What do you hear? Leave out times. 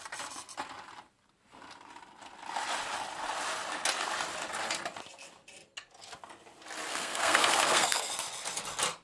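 Passap Duomatic 80 knitting machine being worked, its lock carriage sliding across the double needle bed with a rattling clatter of needles on each pass. The first passes are quieter and uneven.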